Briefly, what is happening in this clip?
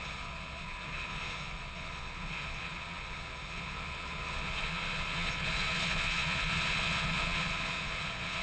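Motorcycle engine running at road speed, with wind rushing over the action-camera microphone.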